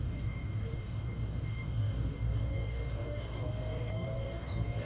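Inside a JR West 321 series electric motor car pulling away: the Mitsubishi IGBT VVVF inverter and traction motors whine, the pitch rising steadily as the train gathers speed, over the low rumble of the running gear. A faint steady high tone runs beneath it.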